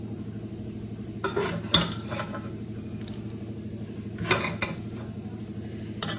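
A metal serving spoon knocking and scraping against the side of an aluminium cooking pot while spooning and spreading masala over rice. A few sharp clinks come about one and a half, two and four and a half seconds in, over a steady low hum.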